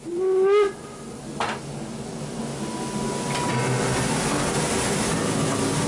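Steam locomotive 18 201 gives a short whistle blast, followed by a sharp burst of steam. A steady hiss of escaping steam then grows louder.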